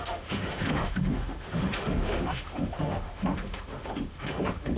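Water slapping and lapping irregularly against the hull of a boat sitting in the water, over a low wind rumble.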